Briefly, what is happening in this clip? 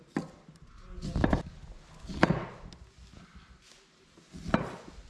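Firewood being chopped and broken up for kindling.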